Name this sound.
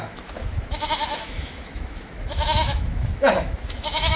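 goat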